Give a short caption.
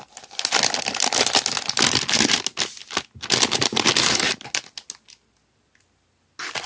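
Clear plastic sticker packaging crinkling and rustling as it is handled and unwrapped by hand. It comes in three long stretches with short pauses between them.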